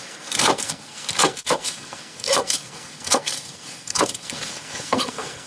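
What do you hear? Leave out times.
Knife chopping carrots and celery on a plastic cutting board.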